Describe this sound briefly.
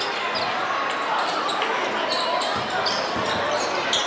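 Basketball being dribbled on a hardwood gym floor during a game, over steady crowd chatter.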